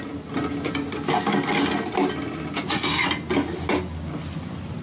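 Sliding glass doors of an analytical balance's draft shield being worked by hand: faint scraping and a handful of sharp clicks and knocks over the first four seconds, the doors running rough in their tracks.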